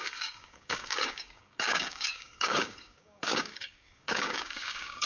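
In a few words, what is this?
hoe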